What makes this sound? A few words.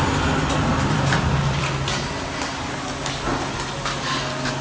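elevator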